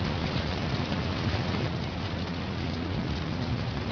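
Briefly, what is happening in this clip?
Steady heavy rain, a dense even hiss of falling water, with three brief dropouts to silence where the track is spliced.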